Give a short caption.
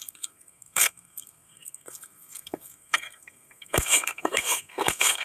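Knife chopping green bell pepper on a metal plate, the blade striking the plate with sharp ringing clicks. A few light taps and one sharp click come first.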